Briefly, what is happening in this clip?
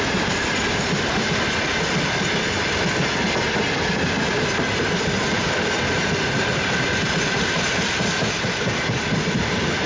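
Freight train of open gondola wagons rolling past close by: a steady loud rumble and clatter of wagon wheels over the rails, with a thin steady high tone running above it.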